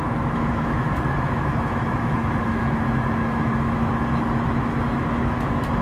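Steady in-flight cabin noise of an Airbus A320: a rushing airflow and engine drone with a constant low hum and fainter high whines over it.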